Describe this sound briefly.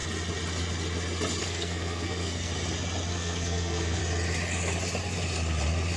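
Diesel engine of heavy earthmoving equipment running steadily at an even speed, a low constant hum.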